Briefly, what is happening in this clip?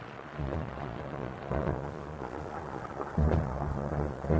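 Thunderstorm: several deep rolls of thunder over a steady hiss of rain.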